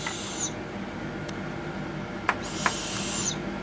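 Young barred owls giving two raspy, hissing calls, each about a second long: one at the start and one just past halfway. A few sharp bill snaps come in between.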